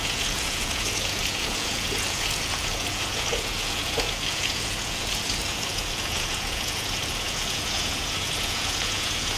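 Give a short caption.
Skin-on salmon chunks frying in olive oil in a nonstick pan, giving a steady sizzle. Tongs make occasional light clicks as they move the pieces.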